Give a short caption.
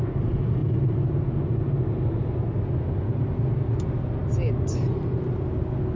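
Road and engine noise inside a car cabin at highway speed: a steady low rumble.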